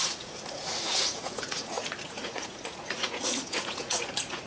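Close-up wet eating sounds: chewing, slurping and lip smacks as stalks of steamed kangkong (water spinach) are sucked in and chewed, heard as a run of short, irregular wet clicks.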